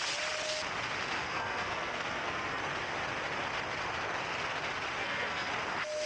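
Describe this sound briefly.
E-flite Habu STS 70mm electric ducted fan in flight, heard from an onboard camera: a loud rush of wind over the microphone with the fan's whine on top.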